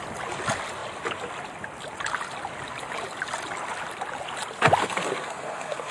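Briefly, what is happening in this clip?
Choppy water lapping and splashing against a small wooden outrigger canoe in the wind, with a few sharp knocks on the boat.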